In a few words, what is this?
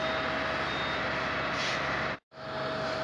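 fire engine pump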